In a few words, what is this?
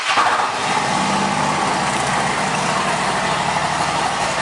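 motorcycle engine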